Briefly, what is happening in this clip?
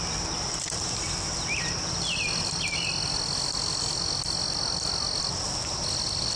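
Insects trilling in a steady high drone.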